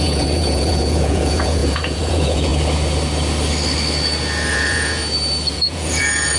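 Table saw running, its blade nibbling away the haunch of a walnut tenon in repeated crosscut passes. A steady motor hum and a high, even whine, with the cutting noise rising and falling as the wood is fed.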